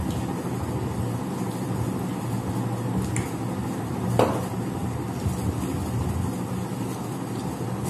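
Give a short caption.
A steady low background rumble and hum, with a few faint clinks and taps from metal plates and bowls as food is eaten by hand.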